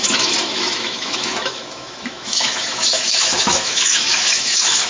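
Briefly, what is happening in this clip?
Water running and splashing in a stainless steel sink as urad dal is washed in a glass bowl: the lentils are swished by hand and the cloudy rinse water is poured off into the sink. The water comes in several long stretches with quieter gaps and a few sharp knocks between them.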